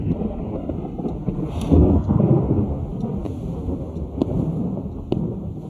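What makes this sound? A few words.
rumble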